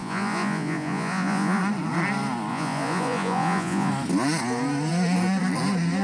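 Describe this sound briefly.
Several two-stroke motocross bikes racing, their engines overlapping and repeatedly revving up and dropping back in pitch as the riders accelerate and shift.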